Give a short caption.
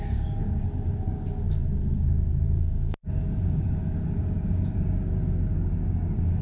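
Heavy, steady low rumble of a city bus underway.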